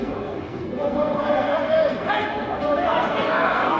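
Players' and coaches' shouts and calls on the pitch, echoing around empty stands.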